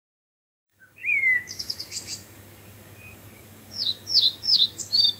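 Birdsong starting about half a second in after silence. A short falling whistle is followed by a quick run of high chirps, and in the second half comes a string of sharp downward-slurred notes.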